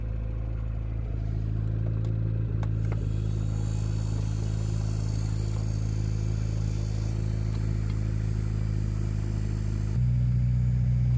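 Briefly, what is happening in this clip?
Lada 2107's turbocharged 1.5-litre four-cylinder, running on LPG, idling steadily after a cold start, heard from inside the cabin.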